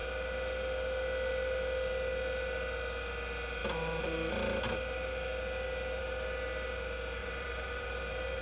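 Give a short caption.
Single-platter IBM WDA-L42 40MB hard drive spinning with a steady whine over a low hum.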